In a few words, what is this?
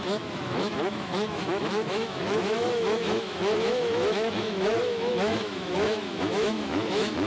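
motocross bike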